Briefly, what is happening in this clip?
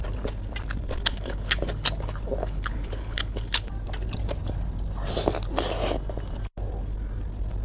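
Crisp pani puri shells being cracked open with the fingers and crunched while eating: a run of many small crisp cracks and crunches, over a steady low hum.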